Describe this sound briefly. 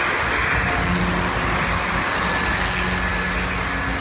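Electric SAB Goblin 420 RC helicopter flying past overhead: a rotor whoosh with a thin, steady motor whine, swelling and fading as it passes.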